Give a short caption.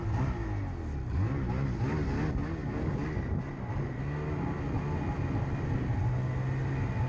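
Snowmobile engine running under throttle while the sled is ridden through deep snow. The pitch rises and falls as the throttle is worked.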